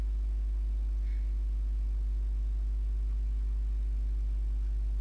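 Steady low electrical hum, typical of mains hum picked up by the recording, with fainter steady overtones above it.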